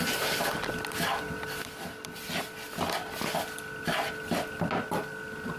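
A hand mixing flour and water into pizza dough in a plastic bowl: irregular rubbing and scraping with scattered light knocks against the bowl.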